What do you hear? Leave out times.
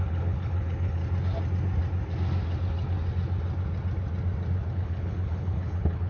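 Old forklift's engine running steadily, a low even drone.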